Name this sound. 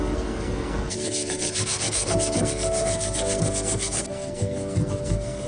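scrubbing brush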